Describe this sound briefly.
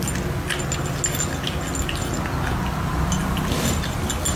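Cats crunching dry kibble from ceramic bowls: faint, irregular crunching and small clicks.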